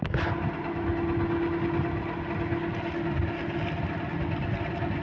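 Clear plastic shopping bags rustling and crinkling as they are handled, with one sharp crackle near the start and a small knock later. Beneath them runs a steady motor hum.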